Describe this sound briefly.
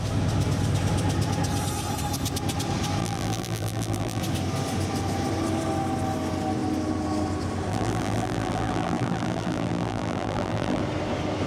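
An empty iron-ore train passing.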